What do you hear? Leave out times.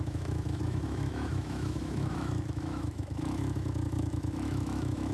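Honda 250 ATV engine running as the quad rides along a muddy dirt trail, its note rising and falling a little with the throttle.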